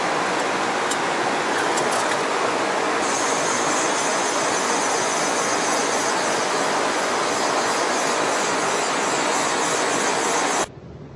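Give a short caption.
Mountain stream water rushing steadily over rocks.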